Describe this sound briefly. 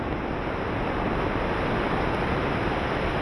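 Airflow rushing over an action camera mounted on a flying RC glider.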